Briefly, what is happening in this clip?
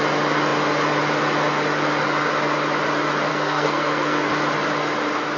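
Small electric fan running steadily.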